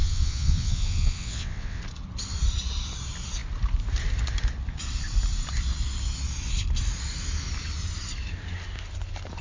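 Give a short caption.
Aerosol spray-paint can spraying in long hissing strokes broken by short pauses.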